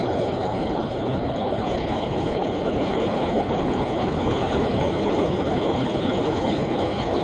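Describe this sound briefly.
Sea surf washing and foaming over a rock ledge: a steady rushing wash that swells and eases slowly.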